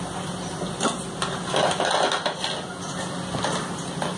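Crisp deep-fried aattukaal cake pieces clattering from a wire frying strainer onto a plate, a second of dense clatter about one and a half seconds in, with a few single clinks of metal before and after.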